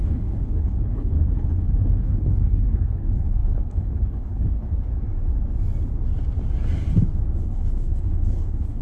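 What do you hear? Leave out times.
Car engine and road rumble heard from inside the cabin: a low steady rumble while held in traffic.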